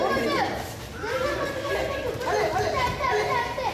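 Several voices, children's among them, talking and calling out over one another, with a short lull about a second in.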